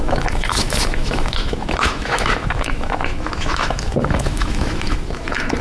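Close-miked chewing of a soft cream-filled pastry: a run of wet mouth clicks and smacks at an irregular pace, mixed with the crinkle of a paper cupcake liner being handled.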